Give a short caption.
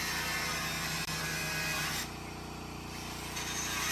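A few metal clanks.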